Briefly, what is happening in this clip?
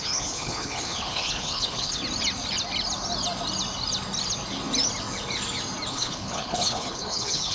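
Open-field ambience: many small birds chirping and calling at once without pause, over a faint steady background hum.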